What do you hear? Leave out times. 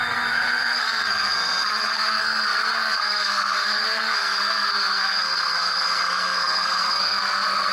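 Small quadcopter's four brushless motors and propellers whining steadily as it flies, the pitch wavering up and down with throttle, heard from the camera on the drone itself along with a rushing air noise.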